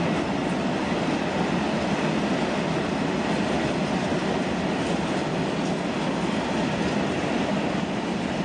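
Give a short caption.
Freight train of open-top wagons rolling steadily past, with continuous wheel-on-rail noise.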